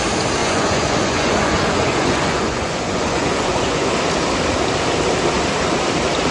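Mountain stream rushing over rocks: a steady wash of running water.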